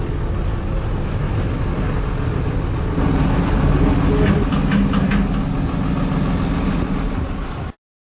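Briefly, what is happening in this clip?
A John Deere tractor's diesel engine running steadily.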